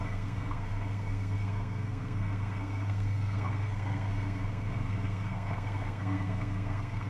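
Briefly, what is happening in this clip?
Engine running at a steady pitch while water rushes and sprays along the hull of a craft moving fast over the water.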